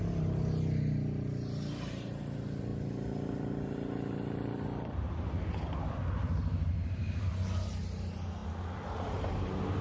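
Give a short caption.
Cars and motorcycles passing close by one after another on a winding road, engines running loud and revving up as they accelerate past.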